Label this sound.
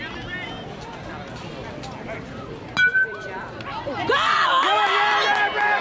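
baseball bat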